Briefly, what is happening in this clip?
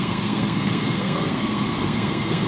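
Steady low drone heard inside the cabin of a Boeing 777-300ER, its GE90 engines running at idle on the ground.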